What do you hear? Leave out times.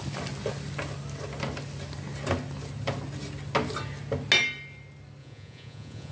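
Flat metal spatula stirring and scraping chilli powder into frying onion-tomato masala in a stainless steel pot, a quick run of scrapes and knocks over a low sizzle.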